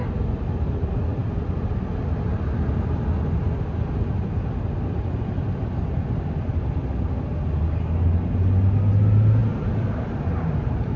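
Steady road traffic noise, with a vehicle passing louder about seven and a half to nine and a half seconds in.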